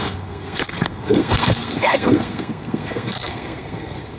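Scattered sharp knocks and clicks, about half a dozen, from anglers shifting and handling rods and reels in a fishing boat, with a few short squeaks in between.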